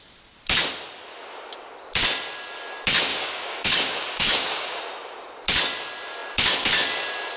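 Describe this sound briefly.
Suppressed AR-style .22 rifle shots, each answered by the ring of a struck steel target.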